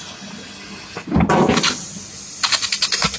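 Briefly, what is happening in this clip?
Laser cutting machine cutting steel plate: the cutting head's gas jet hisses in several loud bursts separated by pauses of quieter hiss. Some bursts carry a rapid crackling pulse.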